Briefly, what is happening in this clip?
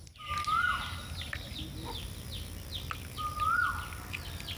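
Water poured from a metal pot splashing into a steel bowl.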